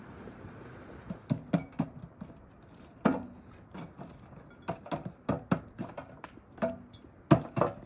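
Long metal tongs knocking and breaking up burning logs and embers in a metal mangal brazier: a string of sharp, irregular knocks and cracks, the loudest about one and a half seconds in and near the end.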